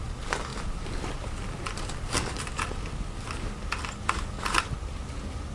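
About a dozen light, irregular clicks and ticks from gear being handled, over a low steady rumble.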